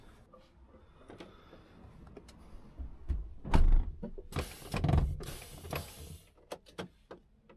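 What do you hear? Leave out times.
Handling noise from the action camera being moved and set in place in a truck cab: rubbing and knocks.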